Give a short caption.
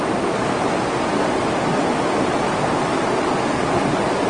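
Shallow mountain stream running over rocks and pebbles, a steady, unbroken rush of water.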